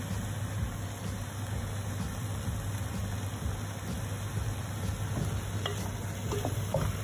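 Pork with onions and bay leaves cooking in a hot stainless steel pot: a steady sizzling hiss under a low hum, with a few light clicks near the end.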